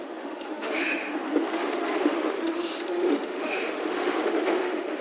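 Steady rush of sea water and wind around a small fishing boat at sea.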